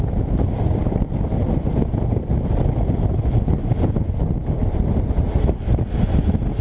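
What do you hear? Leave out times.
Motorcycle riding at road speed: wind rushing over the microphone with the engine running underneath.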